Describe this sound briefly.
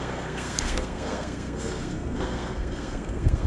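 Mountain bike rolling along an asphalt street: steady tyre and road noise with wind on the microphone, and a few short clicks and rattles from the bike.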